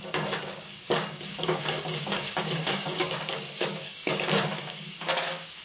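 Wooden spatula stirring and scraping a thick spice masala around a kadai, with the paste sizzling in hot oil. The masala is being fried with a spoonful of gram flour stirred in to thicken the gravy. Several sharp scrapes of the spatula stand out over the steady sizzle.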